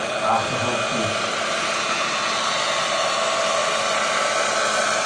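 Turbine engine and rotor of a large scale RC EC-145 helicopter running steadily in low flight: an even whine.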